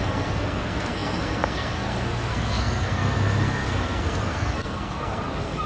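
Steady outdoor traffic noise: a low rumble of passing road vehicles with a broad hiss above it, easing a little about four and a half seconds in.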